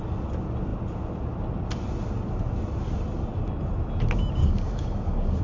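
Steady low rumble of a car's engine and tyres heard from inside the moving car, with a sharp click about one and a half seconds in and another about four seconds in.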